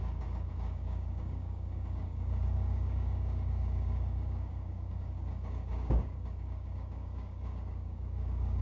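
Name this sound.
car exhaust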